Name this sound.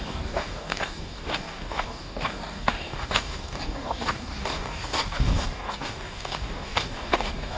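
footsteps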